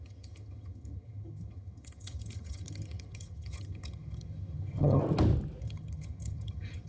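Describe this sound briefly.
Rustling and handling noise close to a phone's microphone.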